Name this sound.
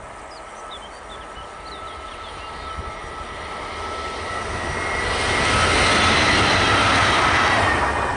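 train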